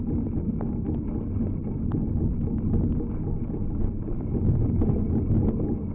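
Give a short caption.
Wind buffeting the microphone over the rumble of a bicycle rolling fast along a rough, partly snowy dirt trail, with a few sharp knocks and rattles as the bike jolts.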